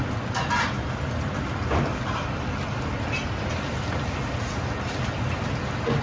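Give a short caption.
Egg-and-starch-coated chicken thigh pieces deep-frying in a wok of hot oil: a steady sizzle over a steady low drone, with a few short sharp pops and clacks as more pieces are dropped in.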